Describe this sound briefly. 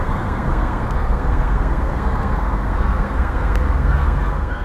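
Outdoor ambience: wind rumbling on the microphone over a steady rush of background noise, with a few faint bird calls.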